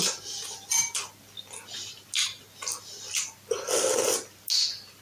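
Close-miked eating sounds: soft chewing and small mouth clicks, a sip of pork-bone broth from a spoon about three and a half seconds in, then short clinks of the spoon against the soup bowl.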